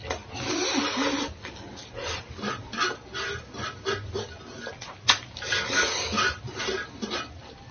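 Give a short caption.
Close-up eating by hand: wet chewing and lip-smacking clicks, with fingers scraping and tapping on a steel plate.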